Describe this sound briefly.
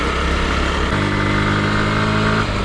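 Bajaj Pulsar NS160's single-cylinder engine pulling under the rider, its pitch climbing in each gear and dropping back at each upshift several times.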